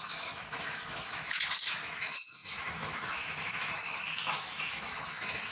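Metal clinks from hand tools being handled: a quick cluster of light taps, then a single ringing clink about two and a half seconds in, over a steady background hiss.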